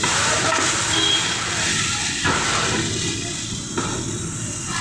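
Wooden spatula stirring and scraping bread pieces and masala around a nonstick frying pan over a light sizzle, with a few knocks of the spatula on the pan, the loudest about a second in. The stirring is busiest in the first two seconds, then gives way to a softer sizzle.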